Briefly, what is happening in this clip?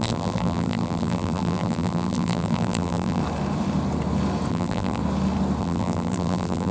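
A steady low engine hum runs throughout, with scattered faint clicks of a cat chewing and biting its food from a dish.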